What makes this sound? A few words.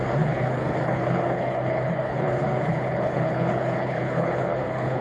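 SUV engine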